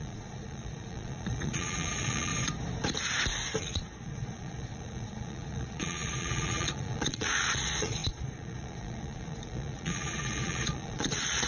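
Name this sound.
screwdriver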